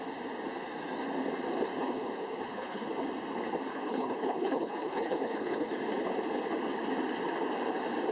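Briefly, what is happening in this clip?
Passenger coaches of a departing train rolling past close by, the wheels rumbling and clicking on the rails and growing steadily louder as the train picks up speed. A faint high whine rises slowly in pitch through the first part.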